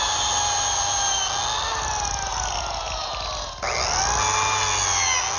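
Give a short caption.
Biscuit joiner (plate joiner) motor running at speed with a high whine, cutting biscuit slots in pine and plywood. Its pitch wavers a little through the cut.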